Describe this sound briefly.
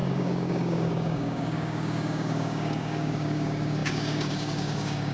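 Car engine droning steadily at an even pace, heard from inside the cabin over road noise.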